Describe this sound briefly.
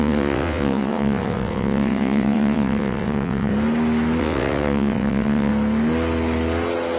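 Boat engine running hard under way.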